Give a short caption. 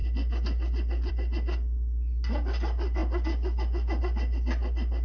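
Hand rasp filing the protruding wooden end of a new axe handle and its wedge flush with the top of the axe head's eye, in bouts of quick back-and-forth strokes with short pauses between.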